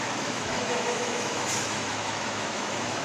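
Steady background room noise, an even hiss with a low hum underneath, and no speech.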